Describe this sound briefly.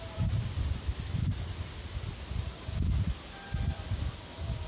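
Irregular low rumbling bursts of wind buffeting the microphone.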